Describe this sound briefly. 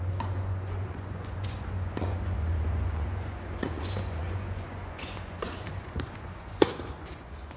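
Tennis balls being hit and bouncing on a hard court.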